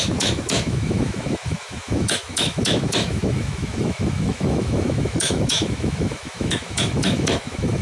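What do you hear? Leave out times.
Wooden mallet striking a thin steel chisel to carve out recesses in a jigsaw-cut wooden piece. The blows are sharp, light and come in quick runs of a few strikes with short pauses between. A steady low rumble runs underneath.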